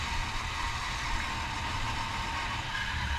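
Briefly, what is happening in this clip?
Car engine running hard, its revs falling and climbing again several times, over a heavy low rumble.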